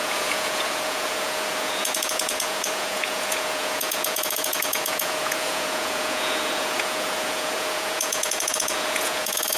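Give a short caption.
Crown of a c.1900 minute-repeater pocket watch being turned to wind a mainspring: bursts of fast fine ratchet clicks as the click pawl rides over the barrel's ratchet wheel, one burst per turn. Two short runs come first.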